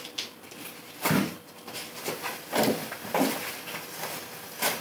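A few irregular knocks and bumps in a small room: one loud, deep thump about a second in, then softer knocks and a sharp click near the end.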